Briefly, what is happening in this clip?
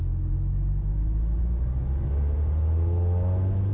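Catless Audi S3's turbocharged four-cylinder engine and exhaust, heard from inside the cabin, pulling hard with its note climbing in pitch.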